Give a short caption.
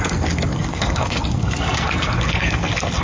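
Mute swans dabbling at the water surface with their bills while feeding, a rapid pattering splash of water that comes in bouts.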